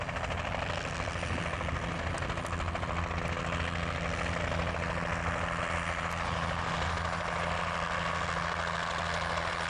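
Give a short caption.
A formation of light helicopters, Robinson R22s and R44s with a Bell 505, flying in low: a steady rotor and engine drone that grows steadily louder as they approach.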